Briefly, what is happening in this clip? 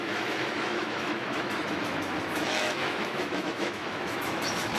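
Monster truck's supercharged V8 engine running, a loud steady drone that wavers slightly in pitch.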